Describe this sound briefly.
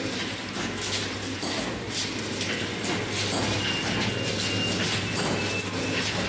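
Automatic paper plate (pattal-dona) making machine running: a steady hum under frequent irregular clacks and knocks, with occasional short high squeaks.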